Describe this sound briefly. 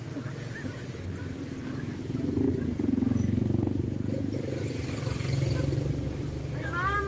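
A motor vehicle's engine passing.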